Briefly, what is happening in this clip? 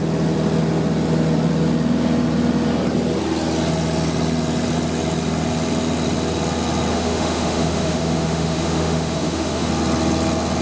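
Cessna 172's piston engine and propeller running steadily, heard inside the cabin in flight.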